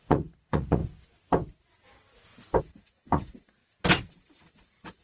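A series of sharp knocks on a front door, unevenly spaced over about four seconds, the loudest a little past the middle.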